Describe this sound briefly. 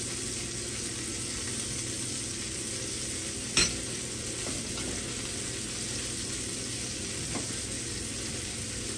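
Sockeye salmon fillet sizzling steadily in an oiled skillet, with a few sharp pops or clicks scattered through.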